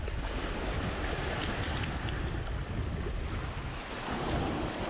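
Wind buffeting the microphone, over sea waves washing and splashing against the rocks.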